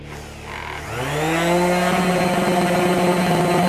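Electric orbital polisher with a foam pad starting up about a second in, its motor rising in pitch as it spins up and then running steadily while it buffs ultra-fine swirl-remover compound into the clear coat of a drum shell.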